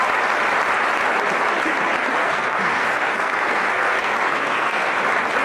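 Audience and performers applauding, steady dense clapping throughout.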